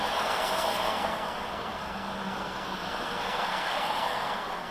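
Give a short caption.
Road noise inside a moving car on a highway, picked up by a dash cam.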